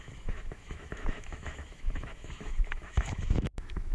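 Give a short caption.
Shallow seawater sloshing and splashing around the legs of someone wading through it, with wind buffeting the microphone.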